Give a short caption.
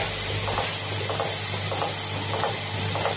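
Automatic terminal-lug brazing machine running.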